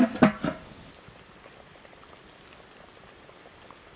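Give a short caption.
A metal lid clattering onto a large stainless-steel pot.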